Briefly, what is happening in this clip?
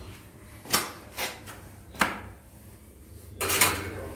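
Scraping and rubbing from a rat moving about inside a wire cage trap.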